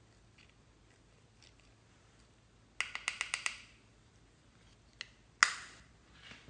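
Hard plastic clicks and taps from handling an eyeshadow compact and a plastic spatula: a quick run of about six sharp taps, then a single tap and a louder snap about two seconds later.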